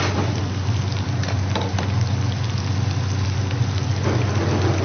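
Sliced onions sizzling as they fry in oil in a frying pan, stirred with a metal spoon that scrapes and taps against the pan now and then. A steady low hum runs underneath.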